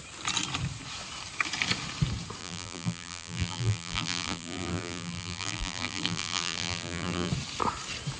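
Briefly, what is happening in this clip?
Elephants browsing at close range: leafy branches rustling and twigs snapping as they are pulled and stripped, with irregular low thuds.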